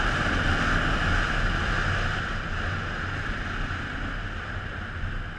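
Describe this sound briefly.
Onboard sound of a 2006 Beta RR450 four-stroke single-cylinder dirt bike engine riding a rough trail, the revs rising and falling repeatedly.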